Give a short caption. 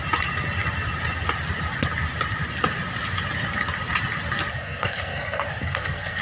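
Small twig-and-leaf campfire crackling, with scattered sharp pops.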